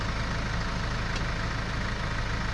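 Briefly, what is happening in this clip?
Case IH 75C tractor's diesel engine idling steadily.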